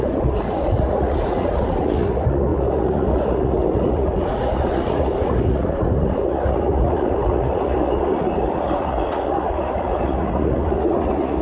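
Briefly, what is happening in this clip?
CAF FE-07 metro train with steel wheels running at speed, a steady loud rumble of wheels on rail.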